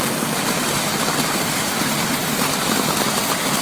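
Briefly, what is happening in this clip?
Street fountain's water pouring down its stone walls and splashing into the basin: a steady, even rush of falling water.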